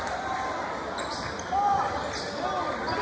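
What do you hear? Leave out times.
Basketball game play on a hardwood gym floor: a basketball dribbled with thumps, and many short sneaker squeaks as players cut and stop, over crowd voices.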